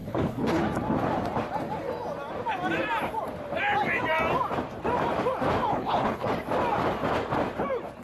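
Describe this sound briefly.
Spectators shouting and yelling over repeated sharp thuds and slaps of wrestlers' bodies hitting each other and the ring canvas.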